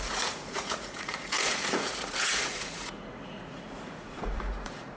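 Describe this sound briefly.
Packaging being torn open: plastic wrap on a small cardboard box crinkling and ripping in short rasps.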